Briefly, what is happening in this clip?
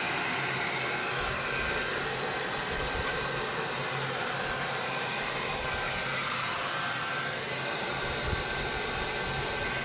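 Hand-held hair dryer blowing steadily, with a thin high motor whine over the rush of air, drying freshly brushed liquid latex.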